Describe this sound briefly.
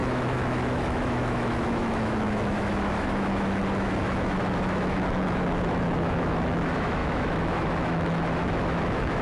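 Model airplane's propeller and motor running in flight, heard through its onboard camera microphone as a loud, steady rush of wind and propeller noise.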